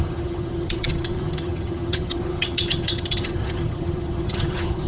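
Irregular light metallic clicks and ticks of hand tools and bolts being handled at the cam plate of a motorcycle engine, with a short run of clicks around the middle, over a steady hum.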